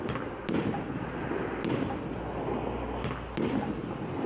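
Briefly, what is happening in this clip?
Primed Pyrotechnics PR209A Water firework cake firing a series of shots.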